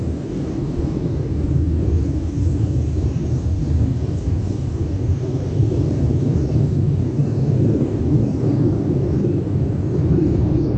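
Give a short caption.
Automatic car wash machinery running: a steady mechanical rumble, with water spray hissing louder at times.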